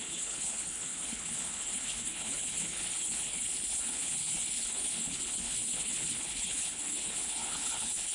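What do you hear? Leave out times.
Aluminium pressure cooker on a gas burner hissing steadily as steam escapes at its weight valve while pressure builds toward a whistle.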